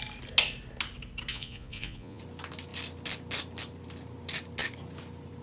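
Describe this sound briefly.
Hand ratchet with a socket on an engine cover bolt, clicking in quick bursts as it is swung back and forth.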